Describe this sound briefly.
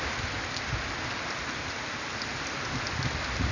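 Steady heavy rain in a storm.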